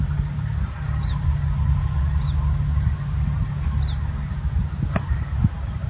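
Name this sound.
bird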